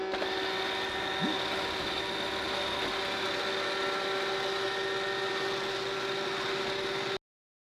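iRobot Roomba 650 robot vacuum running a cleaning cycle just after starting: a steady whir of its vacuum motor and brushes with a steady hum and a high whine. The sound cuts off abruptly about seven seconds in.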